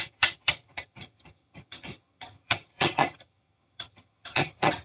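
Claw hammer striking a wood chisel as it chops a hole into a wooden door-frame timber: about twenty sharp knocks in quick runs of roughly four a second, the hardest blows about three seconds in and near the end.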